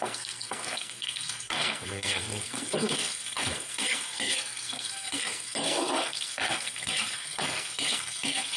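Ginger, onion and garlic sautéing in hot oil in a pan, sizzling steadily, while a utensil stirs them with frequent irregular scrapes and clicks against the pan.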